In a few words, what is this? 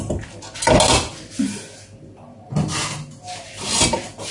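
pot and utensils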